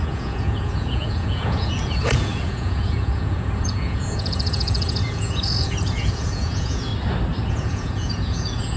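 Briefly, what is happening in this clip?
A 7-iron striking a golf ball off the tee.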